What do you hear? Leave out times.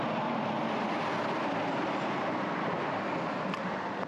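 Steady road traffic from the nearby highway bridge, a continuous rush of tyres and engines that rises and fades gently as vehicles pass.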